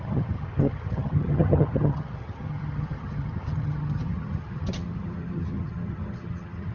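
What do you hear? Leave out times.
Handling noise from a wooden Mini Plus beehive being worked, with wind buffeting the microphone: irregular rumbling and knocks, with a few sharp clicks of wood on wood.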